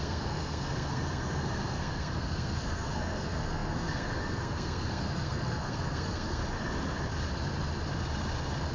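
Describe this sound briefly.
Steady, loud rush of wind and road noise on a GoPro microphone while riding a motorcycle, with the bike running underneath.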